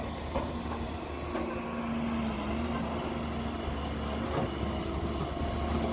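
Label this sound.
diesel engine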